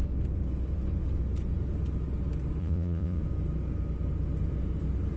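Road noise inside a moving car: a steady low rumble.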